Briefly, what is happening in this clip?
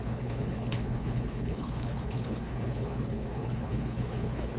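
Steady low machine hum of a room.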